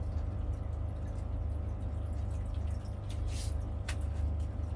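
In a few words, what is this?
plastic bag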